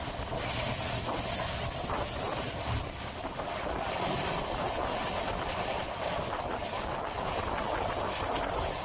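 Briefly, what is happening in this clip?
Passenger train coach running at speed: a steady rumble of wheels on the rails, with wind noise on the microphone.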